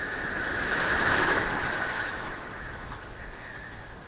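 Sea water washing and splashing close to the microphone, swelling about a second in and then fading.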